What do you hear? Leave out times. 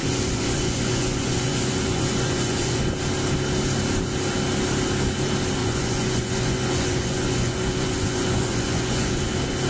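A 115-horsepower outboard motor driving a boat at steady cruising speed, its even engine note over a rush of water and wind.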